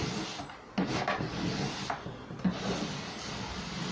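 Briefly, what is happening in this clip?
Wallpaper being rubbed and scraped flat against a bookcase's back panel by hand and with a plastic smoothing tool, working out air bubbles, with several short knocks of the hands and tool against the wooden cabinet.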